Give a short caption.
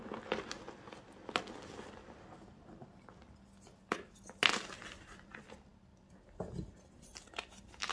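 Bare hands crushing and crumbling blocks of gym chalk into loose powder: soft crumbly crunching with sharp snaps at irregular moments as pieces break off.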